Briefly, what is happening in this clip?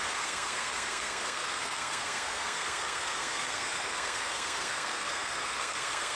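Heavy monsoon rain falling in a steady, even hiss, with the rush of a swollen, flooded stream mixed in beneath it.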